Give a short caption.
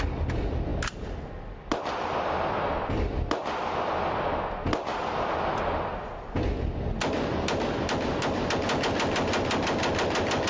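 Gunshots from an AR-style carbine on an indoor range: a handful of separate shots.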